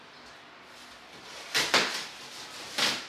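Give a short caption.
Protective plastic stretch-wrap being pulled and torn off a sofa.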